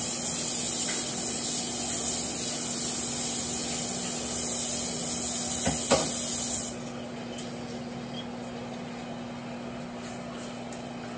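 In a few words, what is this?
microwave oven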